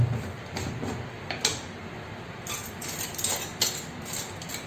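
A bottle set down on a countertop with a dull thump, then a string of light clicks and knocks as a plastic salt jar is opened and handled.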